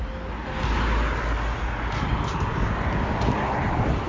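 Steady rushing road-traffic noise, with a low rumble in the first couple of seconds and a few faint clicks.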